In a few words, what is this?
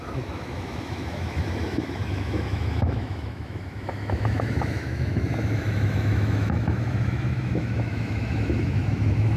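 fireworks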